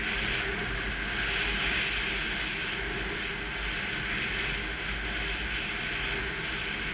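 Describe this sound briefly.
Snowmobile engine running steadily at cruising speed, heard from the rider's position, with a continuous rush of wind over the microphone.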